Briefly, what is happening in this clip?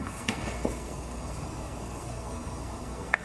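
Plastic casing of a Ryobi 40V lithium-ion battery pack clicking and knocking as it is handled and turned over in the hands, over a steady low hum.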